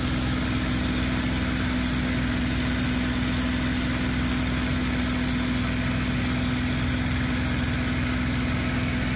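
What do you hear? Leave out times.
Engine and propeller of a small aircraft in flight, heard inside the cockpit: a steady, loud drone with rushing air over it, the tone shifting slightly a few times.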